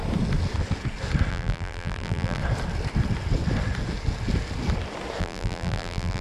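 Mountain bike rolling fast downhill on a dirt trail: wind buffeting the microphone over an uneven rumble and rattle of the tyres and bike on the ground.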